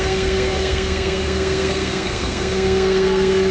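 Steady hum of workshop machinery, a few constant tones over a low rumble and a haze of noise, with a couple of faint ticks near the end.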